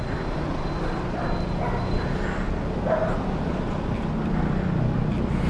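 Street dogs giving a few short barks and yips, over a steady low rumble.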